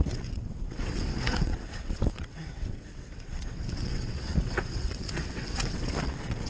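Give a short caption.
Mountain bike ridden fast down a dry dirt trail: the tyres rumble over the ground, wind buffets the camera's microphone, and the bike rattles over bumps with many short sharp knocks.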